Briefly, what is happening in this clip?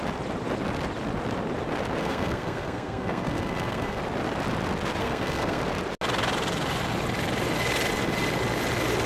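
Mil Mi-8-family military transport helicopter taking off close by: the rotor and turbines run very loud, with wind rumble on the microphone.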